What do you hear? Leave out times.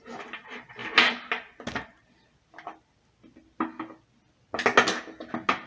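Clattering and knocks of a small circuit board, its wires and hand tools being handled and set down on a tabletop, in two bursts of activity.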